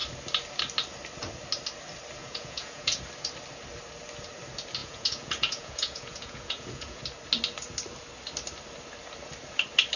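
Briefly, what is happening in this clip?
Irregular sharp pops and crackles of bhajia fritters frying in hot oil over a wood fire.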